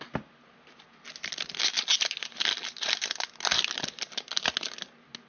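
Foil wrapper of a football trading card pack crinkling and tearing as it is opened, a dense run of crackles starting about a second in and dying down near the end.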